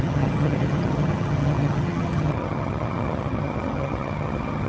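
Steady low rumbling background noise with a faint high hum, dropping abruptly to a quieter hiss about two and a half seconds in.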